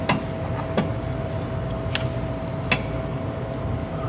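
Exhaust hanger removal pliers working a rubber exhaust hanger off its metal rod, giving a few sharp metal clicks and clinks. A faint steady hum runs underneath.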